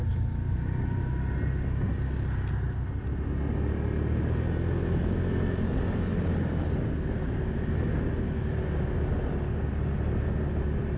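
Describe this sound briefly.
ATV engine running steadily as the quad is ridden along a dirt and snow track, its note rising and falling a little with the throttle.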